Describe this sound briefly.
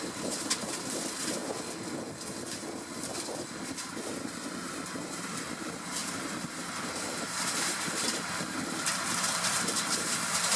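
New Holland Ford 8360 tractor's six-cylinder diesel engine running under load, with the crackle and snap of a tractor-mounted flail hedge cutter chopping hedgerow branches.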